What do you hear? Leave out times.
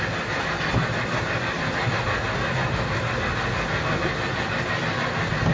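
Indoor kiddie train ride running along its track: a steady rumble of the moving carriages with irregular knocks from the wheels on the rails.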